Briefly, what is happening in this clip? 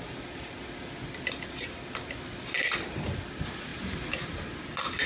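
Small plastic toy dishes and utensils being handled, clicking and clacking. A few faint clicks come first.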